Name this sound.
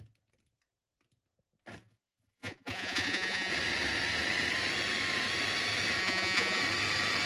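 food chopper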